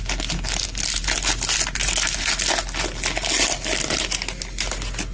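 Cellophane wrapper of a 2020 Chronicles football cello pack being torn open and crinkled by hand: a dense run of crackles that thins out near the end.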